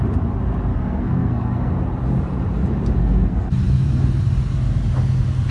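Steady low rumble of an idling vehicle engine, with a few faint ticks; the background changes abruptly about three and a half seconds in.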